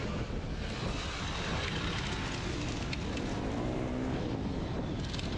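Enduro dirt bike engines running and revving up and down in pitch as the bikes come down a rocky slope.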